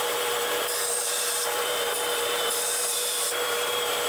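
Vertical bandsaw cutting through a welded 7075 aluminium test piece: a steady hum under a cutting hiss that swells and fades every couple of seconds.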